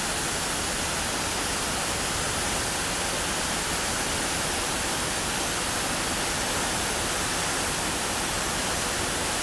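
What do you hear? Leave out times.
Heavy rain pouring down in a downpour: a loud, steady, even hiss that does not let up.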